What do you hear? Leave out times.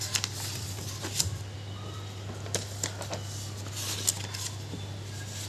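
Paper notebook pages being handled and turned: faint, scattered rustles and taps over a steady low hum.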